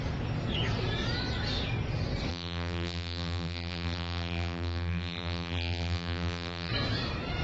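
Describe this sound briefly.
Several birds chirping and twittering in many short, high calls, over a steady low hum.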